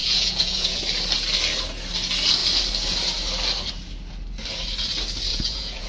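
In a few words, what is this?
trowel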